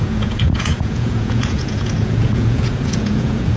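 Scattered light scratches and clicks of a flat screwdriver scraping carbon deposits from the exhaust port of a Suzuki Thunder's cylinder head, over a faint steady low hum.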